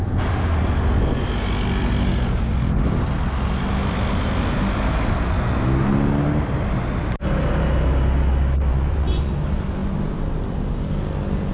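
Road traffic: motor vehicles running past on a highway, with a steady engine hum and one engine rising in pitch a little past the middle. The sound breaks off for an instant shortly after.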